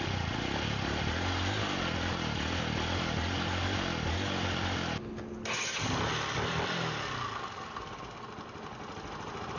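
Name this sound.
motorcycle engine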